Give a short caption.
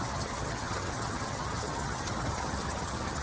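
Heavy rain falling steadily: an even, unbroken hiss of many drops, with no thunder in this stretch.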